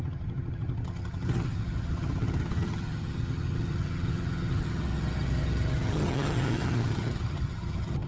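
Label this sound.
ATV exhaust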